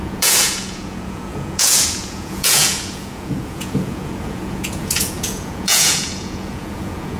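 Four sharp 10 m air pistol shots, each with a short echo: one near the start, two close together at about one and a half and two and a half seconds in, and a last one at about six seconds. Lighter clicks of pistols being handled fall between the later shots.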